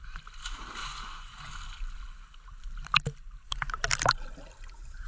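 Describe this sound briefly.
River water splashing and sloshing as someone swims, with irregular sharp splashes.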